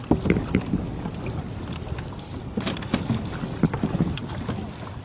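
Wind buffeting the microphone over small waves lapping against plastic kayak hulls, with scattered short knocks and splashes.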